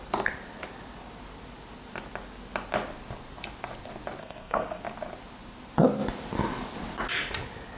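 Scattered soft clicks and taps of a small Phillips screwdriver and fingers working the screws and parts of an opened iPhone 12 mini, with a sharper click about three quarters of the way through.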